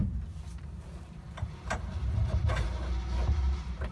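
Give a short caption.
A few knocks and clicks.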